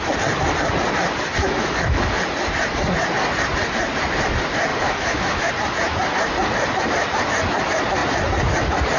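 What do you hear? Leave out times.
Hand saw cutting through a wooden log, rasping in steady back-and-forth strokes.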